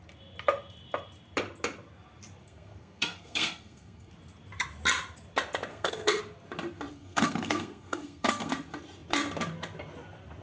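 Metal spoon clinking and scraping against the inside of an aluminium pressure cooker, then the cooker's lid being set on and turned to lock, with a string of sharp metal-on-metal knocks and clanks.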